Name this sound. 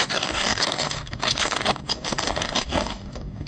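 foil wrapper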